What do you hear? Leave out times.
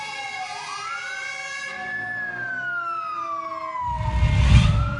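An emergency siren wailing.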